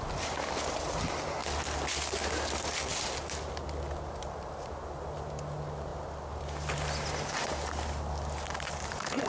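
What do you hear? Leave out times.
Footsteps and rustling through woodland undergrowth.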